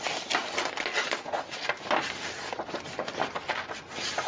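A sheet of printer paper and plastic binder pages being handled as the paper is slid behind a page: irregular rustling and crinkling with light taps.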